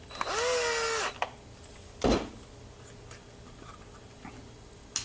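DeWalt cordless drill/driver spinning up, running for about a second and winding down as it drives a screw into a multimeter's battery cover. A sharp knock follows about one and a half seconds in, and a lighter click comes near the end.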